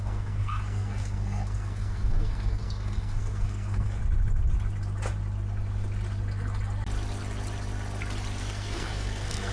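Water trickling and splashing in an aquaponics system, over a steady low hum.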